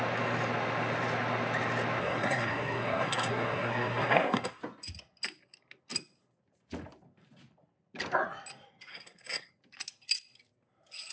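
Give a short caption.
Metal lathe running steadily with its motor hum.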